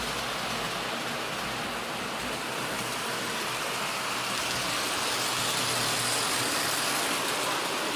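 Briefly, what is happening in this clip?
Standard gauge tinplate electric toy train running on three-rail metal track.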